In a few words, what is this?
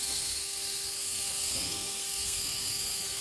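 CNC router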